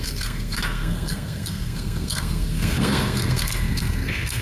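Puppies licking yogurt out of plastic yogurt cups: an irregular run of small, quick wet clicks and taps of tongues and muzzles on the plastic, a little louder about three seconds in.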